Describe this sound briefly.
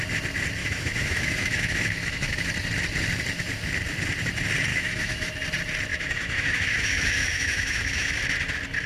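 Jet boat running at speed on a river.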